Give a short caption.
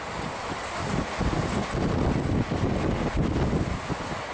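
Wind buffeting the microphone in irregular gusts from the open door of a fast-moving express train coach, over the train's steady running noise on the rails.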